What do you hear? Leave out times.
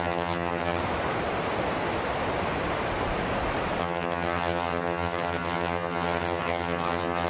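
Stream water rushing over rocks and small rapids, a steady unbroken rush.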